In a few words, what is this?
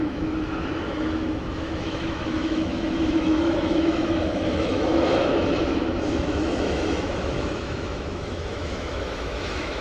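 jet airliner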